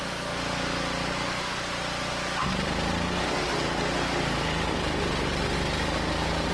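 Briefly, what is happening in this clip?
Eliet Snowbob 9018T snowblower engine running steadily.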